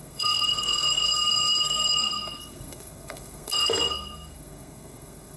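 Wall-mounted telephone's bell ringing: one ring of about two seconds, then a second ring that breaks off almost at once with a clunk as the handset is picked up.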